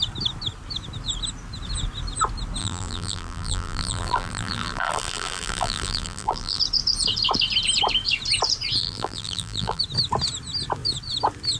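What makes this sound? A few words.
chicken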